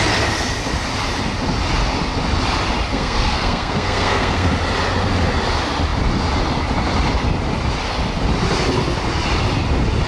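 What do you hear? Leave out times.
Long container freight train behind an EF210 electric locomotive passing at about 97 km/h, its wagon wheels clattering over the track in a steady, fast rhythm.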